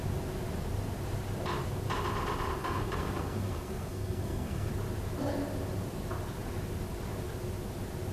stormy christmas night, metal batten of a roller blind knocking against the wall, someone moaning, rain drops and a creaky door
the city, the country & me: december 26, 2009
Berlin, Germany, 26 December 2009